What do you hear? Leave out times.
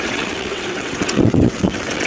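Downhill mountain bike running fast over a dirt and gravel trail: steady tyre noise and wind buffeting the microphone, broken by frequent thumps and rattles as the bike hits bumps.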